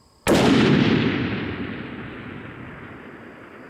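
A single rifle shot from a .300 Win Mag Thompson/Center Venture fitted with a clamp-on muzzle brake, about half a second in. Its report echoes and dies away over about three seconds.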